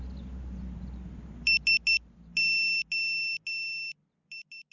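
A downed FPV quad's piezo buzzer beeping. It sounds three short, three long and three short beeps, an SOS pattern, as a lost-model locator alarm. A low rumble fades away just before the beeping starts.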